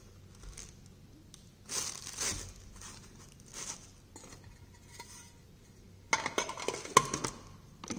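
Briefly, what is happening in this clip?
Watch packaging being handled by hand: paper and plastic rustling and crinkling, with scattered clicks and knocks as the cardboard watch boxes are moved and set down.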